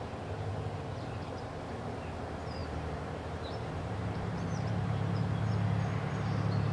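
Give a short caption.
Outdoor ambience.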